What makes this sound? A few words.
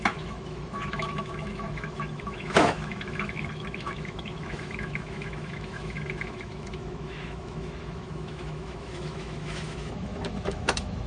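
water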